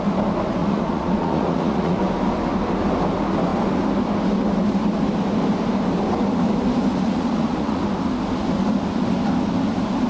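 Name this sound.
tram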